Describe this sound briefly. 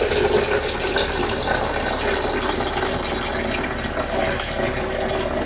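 Kitchen tap running into a sink.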